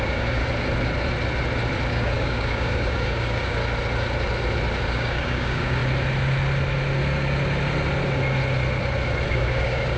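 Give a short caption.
Steady riding noise from an e-bike's drive motor, tyres and wind, with a constant low hum and no break or change in level.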